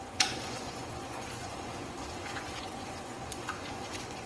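Gumbo simmering in a stainless steel stockpot while it is stirred with a wooden spoon, with one light knock of the spoon against the pot about half a second in, over a steady bubbling hiss.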